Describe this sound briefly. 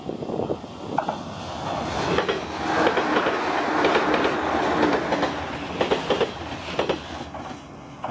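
A 185 series electric express train passing close at speed.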